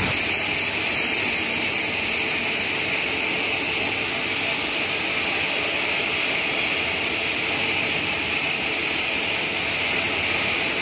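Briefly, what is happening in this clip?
Granite block-cutting saw running steadily, a continuous hissing mechanical whine as it saws the stone wet.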